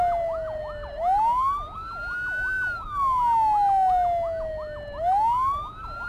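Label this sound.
siren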